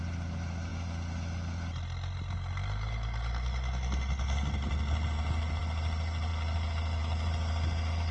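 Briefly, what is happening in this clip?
Ursus 1634 tractor's diesel engine running steadily while pulling a disc harrow through stubble, growing louder as the tractor comes closer.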